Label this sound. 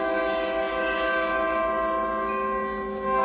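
train horn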